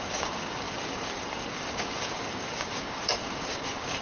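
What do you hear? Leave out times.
Irregular small clicks and taps with soft fabric handling as a sewn cotton face mask is turned right side out by hand, a corner pushed out with a pointed wooden stick.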